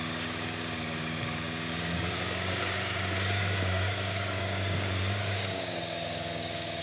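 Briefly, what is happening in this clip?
LKT Turbo forestry skidder's diesel engine working under load as its front blade pushes soil and stones to cut a forest track.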